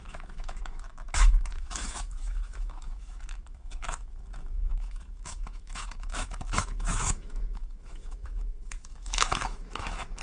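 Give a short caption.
A Panini sticker packet being torn open by hand.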